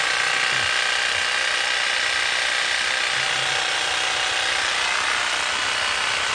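Ruby 180 W electric hedge trimmer running steadily, its motor and reciprocating blades making an even buzzing whir, running smoothly.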